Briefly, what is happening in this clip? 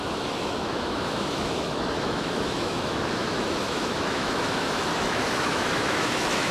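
Ocean surf washing in, a steady rush that swells a little in places, with wind buffeting the microphone.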